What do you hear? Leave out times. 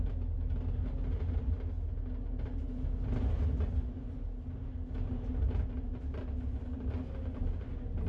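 Scania N230UD Enviro 400 double-decker bus driving, heard from inside the passenger saloon: a steady low rumble from its freshly rebuilt Scania five-cylinder diesel with a constant hum, and frequent rattles and clicks from the body and fittings.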